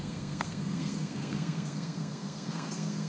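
Outdoor yard ambience: short high chirps repeat about every half second over a steady low hum.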